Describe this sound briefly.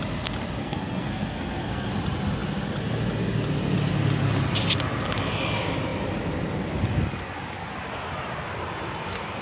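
A 2013 Dodge Journey's 2.4-litre four-cylinder engine idling steadily.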